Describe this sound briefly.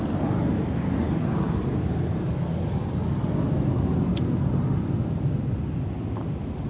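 Motor vehicle engine running close by.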